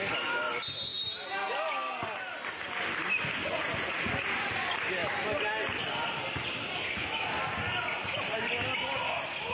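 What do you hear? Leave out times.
Basketball being dribbled on a hardwood gym court during live play. Background chatter from players and spectators runs throughout.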